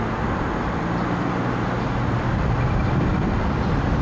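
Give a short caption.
A train running past on the tracks: a heavy, steady rumble with a low hum.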